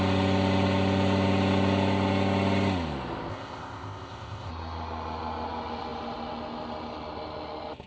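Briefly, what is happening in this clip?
Paramotor's two-stroke engine running at high throttle.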